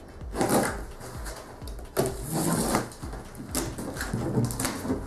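Cardboard box flaps being pulled open and handled: irregular rustling and scraping of corrugated cardboard in several short bouts.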